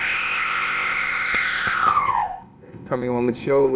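A woman's long, high-pitched scream, held for about two and a half seconds and sliding down in pitch as it ends, followed by a short pause and then talking.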